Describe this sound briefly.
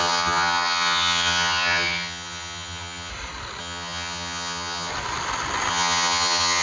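Arrma Infraction V2 6S RC car's brushless electric motor screaming at full throttle on a speed run, at about 90 mph. The whine rises in pitch as the car launches and fades as it heads away.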